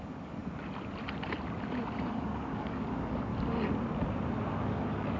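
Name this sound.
children swimming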